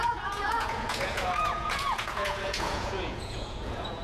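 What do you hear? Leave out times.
Squash ball rally: a string of sharp impacts as the ball is struck by rackets and hits the walls and floor of the court, with voices now and then.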